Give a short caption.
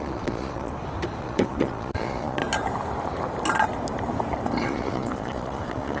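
A few light clinks and knocks of camp cooking gear being handled, scattered over a steady background hiss.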